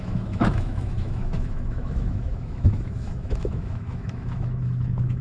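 A boat's motor hums steadily at idle while the boat sits near a trap float. A few faint clicks and slaps of water against the hull come through the hum.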